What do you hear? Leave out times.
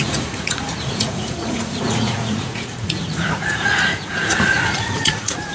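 Chickens clucking in the background.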